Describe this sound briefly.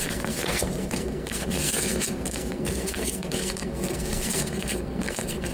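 Tarot cards shuffled and handled: quick papery flicks and slaps.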